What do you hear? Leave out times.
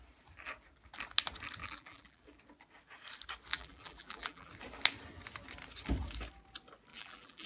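Paper rustling and crinkling as hands press and shape the folded petals of a modular origami lotus, with irregular crisp clicks and scrapes of paper on paper.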